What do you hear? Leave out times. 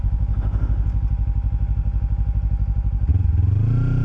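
Kawasaki Ninja 300's parallel-twin engine running at low revs with an even, fast pulsing while the motorcycle rolls along.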